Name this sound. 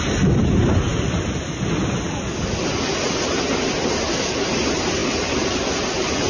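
floodwater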